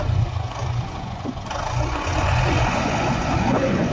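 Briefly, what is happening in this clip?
Deutz-Fahr tractor's diesel engine running under load as the tractor, bogged in mud with a disc plough behind, tries to drive out; the engine note swells and eases off in stretches, with a couple of sharp knocks.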